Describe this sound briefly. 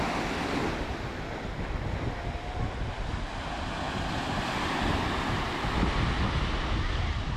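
Small waves breaking and washing up a sandy shore, with wind rumbling on the microphone.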